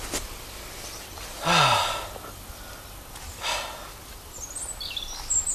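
A man lying in a hammock lets out a long sigh of relief about one and a half seconds in, its pitch falling. A softer breath out follows, and a few faint bird chirps come near the end.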